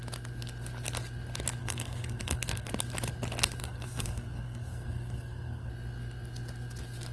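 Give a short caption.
Brown cardboard and paper packaging torn open and crinkled by hand.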